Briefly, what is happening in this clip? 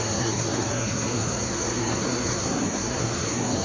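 Steady background noise with no speech: a constant hiss, a thin high steady whine and a low hum, unchanging throughout.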